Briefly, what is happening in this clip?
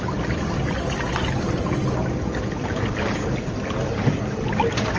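Pedicure spa tub's whirlpool jets churning the foot-soak water, a steady bubbling wash over a low motor hum.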